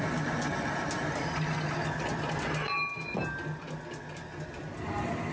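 Drill press running, its twist bit boring through thick steel plate with a steady hum and cutting noise. About three seconds in the drilling stops and the sound drops sharply, followed by a single click.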